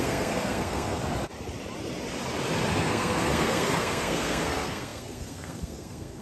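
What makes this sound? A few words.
ocean waves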